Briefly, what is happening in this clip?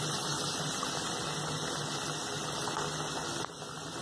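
Malpua batter deep-frying in hot oil in a kadhai: a steady sizzle with fine crackling.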